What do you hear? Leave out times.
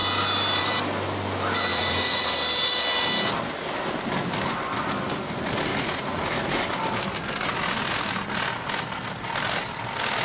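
Light single-engine bush plane landing on a grass strip, heard from the cockpit.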